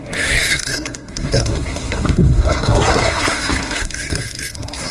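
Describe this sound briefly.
Water splashing as a large hooked smallmouth bass thrashes beside a plastic fishing kayak, mixed with knocks and creaks of the landing net and gear against the hull.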